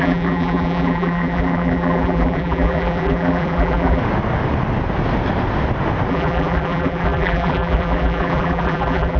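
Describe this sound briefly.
Rally car at speed on a gravel stage, heard from a camera on its roof.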